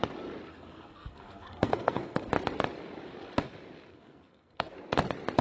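Aerial fireworks shells bursting: groups of sharp bangs and pops near the start, in the middle and near the end, with a single bang in between and a brief lull just before the last group.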